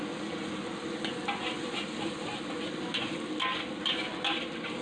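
Metal spatula stirring and scraping food frying in an aluminium wok over a steady sizzle, with sharp clinks of the spatula against the pan several times, most of them in the second half.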